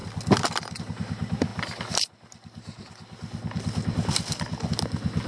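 ATV engine running at low revs with a steady, even pulsing, with scattered knocks and clatter over rough trail. The engine drops out briefly about two seconds in, then grows steadily louder toward the end.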